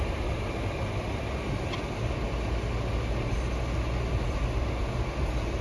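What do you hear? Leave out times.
Car driving on wet pavement, heard from inside the cabin: a steady low rumble of engine and tyres.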